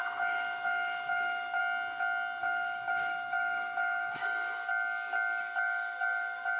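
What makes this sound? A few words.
level crossing bell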